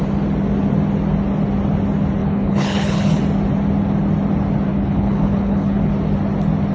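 A steady low hum runs throughout, with one short, hissing exhale about two and a half seconds in, a weightlifter breathing out on a seated dumbbell shoulder press.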